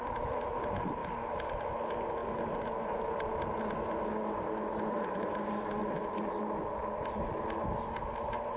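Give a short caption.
Electric fat-tire bike riding along: the RadRover's rear hub motor whining steadily at an even pitch, over the rumble of the tyres on the path with small scattered clicks.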